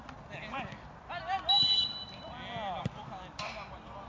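Players shouting on a football pitch, with a short, loud, steady whistle blast about two seconds in, which is the sound of a referee's whistle. A single sharp knock comes about three seconds in.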